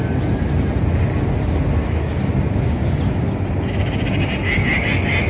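A bird's harsh, rapidly pulsed call starts about three and a half seconds in and lasts about two seconds, over a steady low rumble.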